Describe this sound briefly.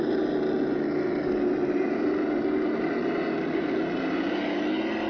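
ESS-One sound module on an RC crawler playing a simulated V8 engine sound, running steadily with its pitch rising and falling gently as the throttle changes.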